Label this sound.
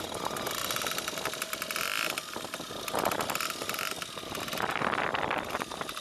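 moped engine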